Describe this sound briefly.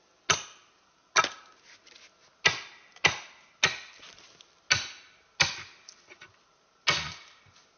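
Wood being chopped.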